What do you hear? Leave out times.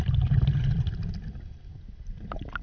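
Scuba diver breathing underwater through a regulator.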